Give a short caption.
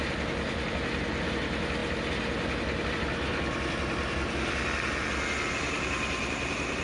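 A 109-year-old belt-driven circular sawmill running under a steady engine drone.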